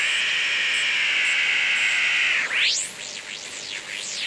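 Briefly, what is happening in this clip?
Twinplex shortwave regenerative receiver with a type 19 tube, its speaker giving a steady heterodyne whistle over hiss that shifts pitch a couple of times.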